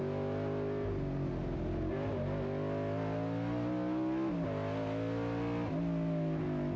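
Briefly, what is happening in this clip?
Fuel-injected 5.0-litre Chevrolet 302 V8 at full race pace, heard from inside the cabin where the engine sits. It revs up hard again and again, with a sharp drop in pitch at each gear change, and stretches where the revs fall away as the driver lifts off.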